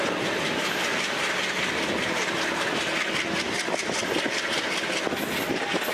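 Coach wheels of a passenger express rolling over the rails as the train pulls out of a station, heard from an open coach door, with a run of clickety-clack as the wheels cross rail joints and points.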